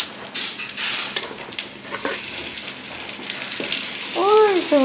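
Pancake batter sizzling in oil in a frying pan on a gas stove, with a few small clicks and knocks of utensils. Near the end a wordless voice rises and falls in pitch, twice.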